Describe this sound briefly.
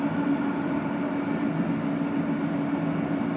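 Everlast 256Si inverter TIG welder and its water cooler running, the cooling fans and cooler pump making a steady hum that eases slightly in level. The welder is coming back up after restarting itself at idle, an unexplained fault.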